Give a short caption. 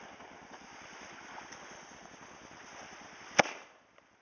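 A cherry bomb firework going off.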